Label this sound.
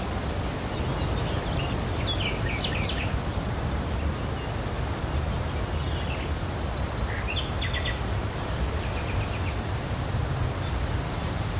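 birds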